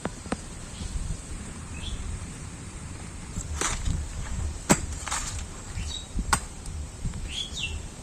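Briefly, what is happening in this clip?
Machete blade chopping into the husk of a green coconut.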